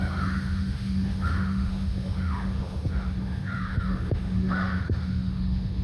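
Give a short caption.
Crows cawing, a series of about ten harsh caws.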